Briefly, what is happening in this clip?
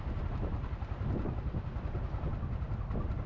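Small tour boat's engine running steadily as the boat motors across the lake, a heavy rumble mixed with wind buffeting the microphone.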